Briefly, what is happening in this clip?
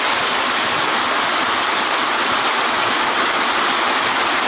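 Heavy rain pouring down onto a wet street: a dense, steady hiss of falling water.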